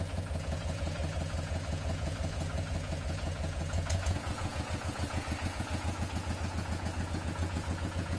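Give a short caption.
Kubota two-wheel walking tractor's single-cylinder diesel engine chugging steadily with a rapid, even beat as it pulls a loaded trailer.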